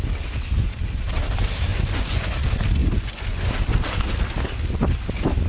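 Mountain bike riding down a leaf-covered forest singletrack: a steady low wind rumble on the microphone, tyres crunching over dry leaves and dirt, and the bike rattling and knocking over roots and stones.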